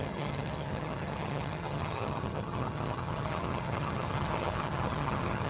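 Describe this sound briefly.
A Freightliner M2 water truck's Cummins ISL six-cylinder turbo diesel running steadily as the truck drives closer.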